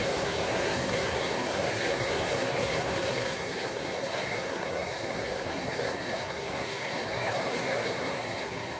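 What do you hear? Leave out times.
Amrit Bharat Express coaches passing close by at speed: a steady loud rumble and rattle of wheels on the track, with a faint thin squeal at times.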